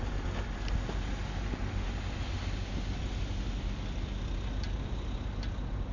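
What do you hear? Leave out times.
Steady low mechanical rumble with a constant hum, mixed with wind on the microphone and a scattering of faint ticks.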